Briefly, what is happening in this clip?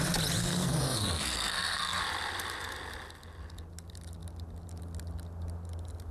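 LaTrax Alias quadcopter's electric motors and propellers buzzing steadily, heard from on board.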